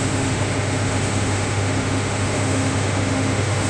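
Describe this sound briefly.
Spray painting.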